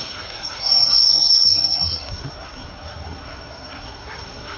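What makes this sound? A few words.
dog whistle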